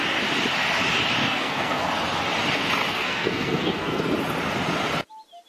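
Citilink Airbus A320 jet airliner rolling along the runway, its jet engines giving a loud, steady noise. The noise cuts off suddenly about five seconds in, leaving a few faint short tones.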